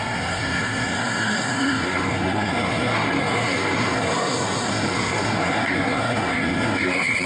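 Factory machinery din: a steady low mechanical drone with a rough grinding noise over it. About seven seconds in, a high whine starts and the noise begins pulsing rapidly.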